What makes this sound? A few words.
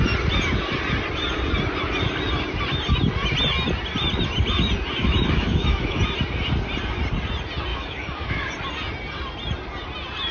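birds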